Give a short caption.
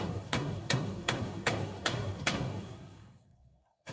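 Hammer blows on a wooden post: a few spaced strikes.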